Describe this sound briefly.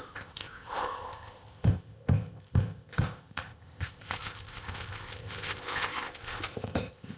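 Crushed aluminium radiator fins crackling and crunching as the copper tubes are worked out of the core by hand.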